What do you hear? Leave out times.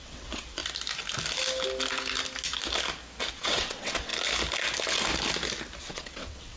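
Foil wrappers of Panini Prizm Baseball hobby packs crinkling and tearing as the packs are handled and ripped open, in irregular rustling spells.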